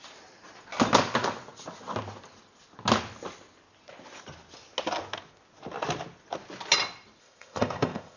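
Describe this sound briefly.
Nissan 180SX tail lights and plastic trim pieces knocking and clattering as they are handled and dropped into a bin: a string of irregular knocks and rattles, a few of them sharp and loud.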